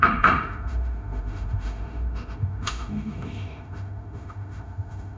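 Large kitchen knife pressed down through puff pastry, its blade knocking on the paper-lined metal baking tray beneath: three sharp knocks close together at the start, then one lighter click about two and a half seconds in.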